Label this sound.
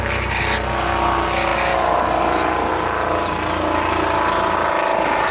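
carving knife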